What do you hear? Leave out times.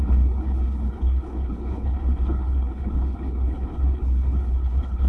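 Wind buffeting the microphone of a camera on a moving bicycle: a heavy, uneven low rumble that swells and dips throughout. Under it is the hiss of the bike's tyres rolling on rough asphalt.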